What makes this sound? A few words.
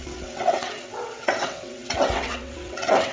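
stirring pot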